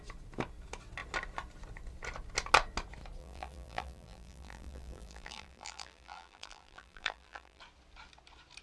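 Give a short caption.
Hard plastic toy-robot body parts clicking and knocking as they are handled and snapped back together.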